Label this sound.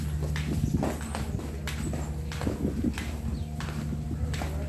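footsteps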